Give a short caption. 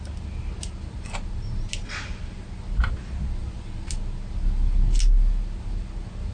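Scattered light clicks and taps of pliers on a circuit board and its surface-mount inductors as they are gripped and pulled off over a solder pot, over a low steady hum.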